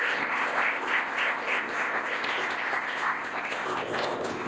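A small group of people applauding, many hands clapping together, fading out near the end.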